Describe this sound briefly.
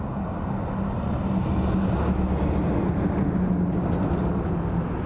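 Road traffic with heavy diesel trucks and cars going by: a low, steady engine sound and tyre noise that grow louder and fade again as the vehicles pass.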